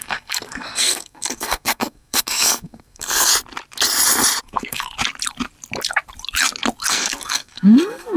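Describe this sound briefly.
Close-miked eating of raw squid and octopus: wet chewing and crunching.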